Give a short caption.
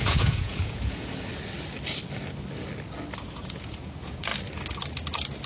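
Small socket ratchet undoing a 7 mm bolt at the transmission.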